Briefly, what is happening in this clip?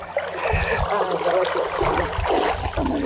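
Water splashing and sloshing as someone wades through shallow river water.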